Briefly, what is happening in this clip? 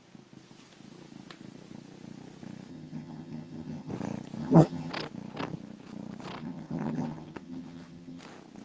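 Domestic cat purring steadily, with the microphone held close against its fur.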